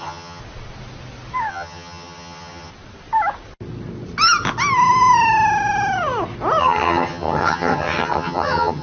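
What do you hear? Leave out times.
Husky puppy howling: two long howls that fall in pitch.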